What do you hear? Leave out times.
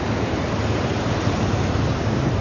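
Ocean surf breaking and washing onto a sandy beach: a steady, even rush of waves with a deep low rumble.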